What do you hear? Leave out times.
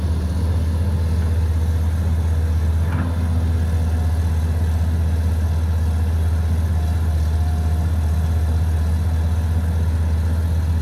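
Diesel engine of a CAT 320GC excavator running steadily with a low, even drone, with a few brief knocks scattered through.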